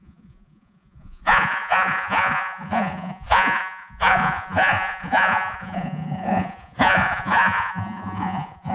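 A dog barking repeatedly in a fast run of loud barks, about two to three a second, starting about a second in.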